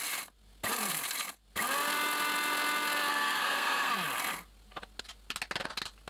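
Bosch mixer grinder grinding whole spices to powder: two short pulses of the motor, then a run of about three seconds with a steady whine that winds down as it is switched off. Then a few clicks and rattles as the steel jar is lifted off the base.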